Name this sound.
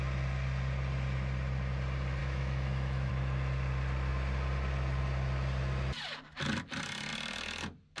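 skid steer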